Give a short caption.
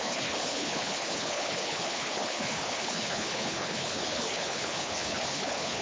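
Steady rushing of a waterfall inside a cave: falling water makes a constant, unbroken hiss throughout.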